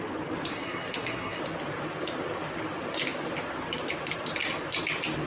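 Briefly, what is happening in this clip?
Mustard seeds in hot ghee in an iron kadai.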